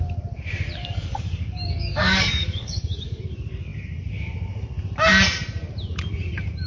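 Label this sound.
waterfowl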